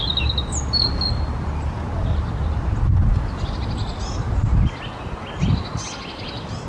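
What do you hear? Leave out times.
European robin singing.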